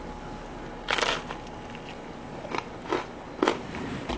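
A bite into a crisp toasted baguette slice topped with shrimp dip, a crunch about a second in, then three short crisp crunches as it is chewed.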